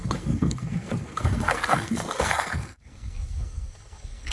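Irregular knocks and water splashing as a small dorado is released back into the river. The sound cuts off abruptly about three seconds in.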